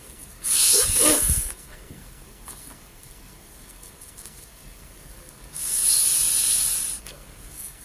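Two strong puffs of breath blown through a drinking straw to push a drop of blue watercolour across paper: a blow of about a second starting about half a second in, with a low rumble of breath on the microphone, and a longer one of about a second and a half starting about five and a half seconds in.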